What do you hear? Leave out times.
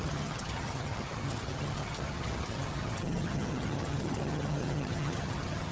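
Steady rain falling on a car's windshield, with thunder rumbling low underneath.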